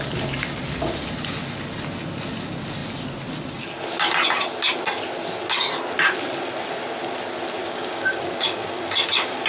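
Metal spatula scraping and clinking against a steel wok while tofu cubes are stir-fried in a little oil. The clinks start about three and a half seconds in and come irregularly, a dozen or so sharp knocks and scrapes.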